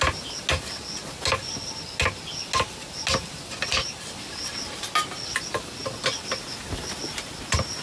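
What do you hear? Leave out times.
Machete blade striking a bamboo pole.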